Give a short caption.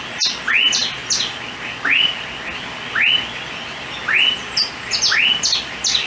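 Small yellow birds chirping.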